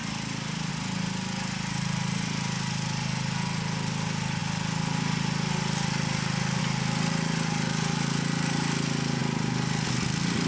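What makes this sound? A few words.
garden tractor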